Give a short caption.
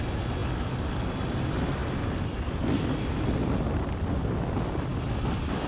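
Engine of a ridden off-road vehicle running steadily at low speed.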